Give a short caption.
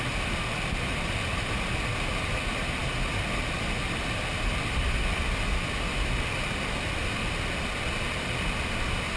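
Water pouring over a river weir and churning through its fish pass: a steady noise of falling water that does not change.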